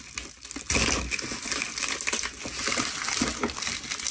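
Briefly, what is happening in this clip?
Plastic bubble mailer being torn open and handled, a steady crinkling with sharp crackles and snaps and a couple of louder knocks.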